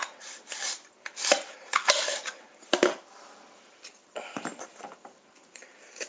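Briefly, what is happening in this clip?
Tupperware Spiraliseur Junior, a hand-held pencil-sharpener-style spiralizer, shaving a courgette into ribbons.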